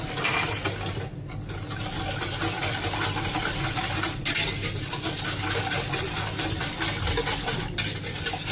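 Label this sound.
stirring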